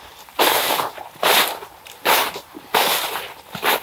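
Footsteps walking over snow-covered ground, four steps about 0.8 seconds apart.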